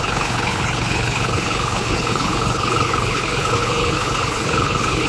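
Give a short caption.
Walk-behind self-propelled reaper's small engine running steadily under load as the machine cuts through standing grain, with a fast, even pulsing throb.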